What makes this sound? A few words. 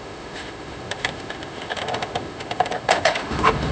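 wire handling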